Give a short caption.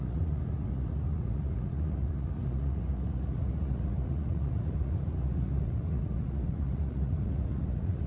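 Steady low rumble of road and engine noise inside a moving Mercedes-Benz car's cabin.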